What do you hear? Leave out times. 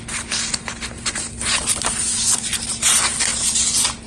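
Paper pages of a handmade junk journal being handled and turned: continuous rustling and crinkling of crumpled kraft and ledger paper.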